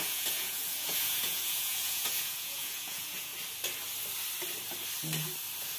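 Mashed roasted eggplant and onion-tomato masala sizzling in oil in a steel kadhai while a metal spatula stirs it, scraping and clinking against the pan several times a second.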